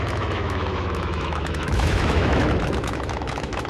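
Low cinematic rumble and drone with a deep boom about one and a half seconds in that swells and dies away over the next second.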